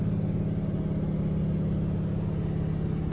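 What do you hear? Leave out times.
Floatplane's piston engine and propeller heard from inside the cabin, a loud steady drone at takeoff power.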